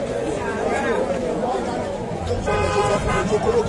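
Many people talking at once in a street crowd, with a vehicle horn sounding one steady note for under a second about three seconds in.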